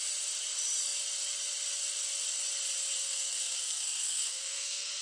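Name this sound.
angle grinder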